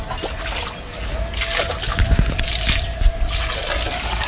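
Water being poured by hand into a plastic jug, trickling and splashing, heaviest about one and a half to three seconds in.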